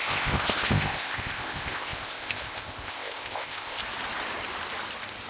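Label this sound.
ocean waves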